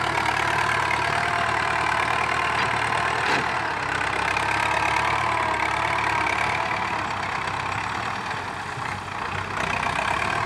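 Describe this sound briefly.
A farm tractor's diesel engine runs under load as it pushes soil with a front blade and drags a disc harrow.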